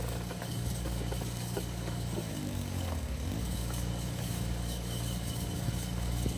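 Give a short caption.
Wood splitter engine running steadily, with scattered sharp knocks of wood.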